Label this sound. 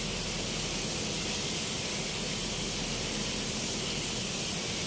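bilge suction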